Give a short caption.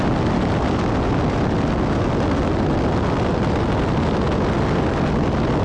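Steady highway driving noise: tyres on the road and wind buffeting the microphone at speed, with a tractor-trailer rig running alongside. The rumble stays even throughout.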